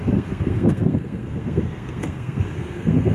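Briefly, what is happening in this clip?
Caterpillar 320D excavator's diesel engine running while the operator works the boom and bucket, with wind rumbling on the microphone.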